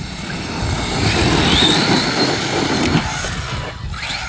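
CEN GST-E 1/8-scale electric monster truck, run on 4S LiPo, at full throttle: its electric motor and drivetrain whine and its tyres run over dirt. The sound builds with a brief rising whine about two seconds in, then falls away as the truck leaves the ramp and flies.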